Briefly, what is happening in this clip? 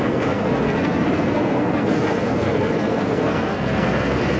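Steam locomotive working a train.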